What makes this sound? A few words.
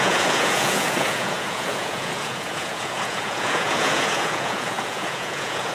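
ocean waves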